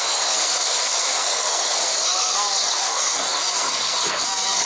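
Steady rushing hiss while riding a Babetta moped over rough grass, with the moped's small two-stroke engine note wavering up and down briefly twice, about two and four and a half seconds in.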